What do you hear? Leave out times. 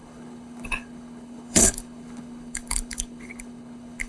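Eggs being cracked open into a stainless steel mixing bowl: scattered sharp knocks and shell cracks.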